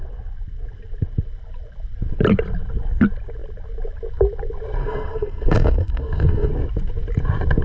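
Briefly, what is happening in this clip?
Water sloshing and gurgling, with many sharp knocks and splashes scattered throughout over a steady low rumble.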